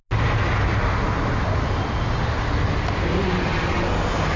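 Ferrari F430's 4.3-litre V8 idling steadily through its sport exhaust, a low even rumble. A louder rev is cut short by a brief dropout near the start.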